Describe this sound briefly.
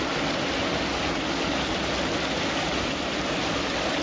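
Water rushing steadily down a narrow concrete spillway, a continuous even splashing.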